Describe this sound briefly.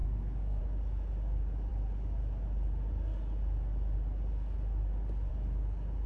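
A steady low hum of running machinery, even and unchanging, with most of its weight in the deep bass.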